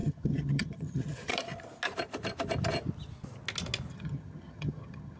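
Hand ratchet wrench clicking as it works a bolt: a quick run of sharp clicks around the middle, with duller knocks of tools and metal parts being handled.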